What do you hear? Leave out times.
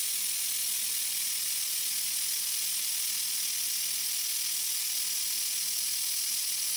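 Handheld laser welder with double wire feed running a bead along a 6 mm stainless steel joint.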